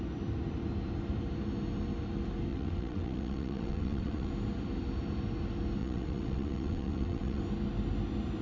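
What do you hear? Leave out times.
Steady cabin noise of a Boeing 737-800 descending on approach, heard inside the cabin beside the wing: its CFM56-7B turbofan engines and the rush of air over the fuselage make a low, even rumble with a faint steady hum.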